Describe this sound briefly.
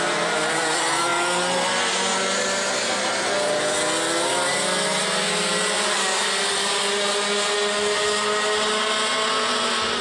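Racing kart engines revving high, several at once, their pitch climbing and dropping again and again as they accelerate and lift around the circuit. These are the two-stroke engines of junior clutch-class karts.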